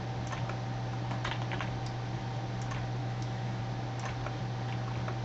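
Irregular clicks of a computer mouse and keyboard, with a quick run of clicks about one and a half seconds in, over a steady low electrical hum.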